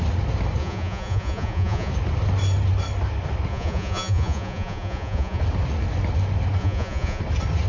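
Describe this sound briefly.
Loaded container wagons of a heavy diesel-hauled freight train rolling past at steady speed: a continuous low rumble with wheels clacking over the rail joints.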